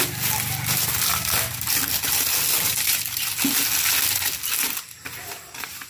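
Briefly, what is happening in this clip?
Thin clear plastic packaging bag rustling and crinkling as it is handled and pulled open, in quick irregular crackles.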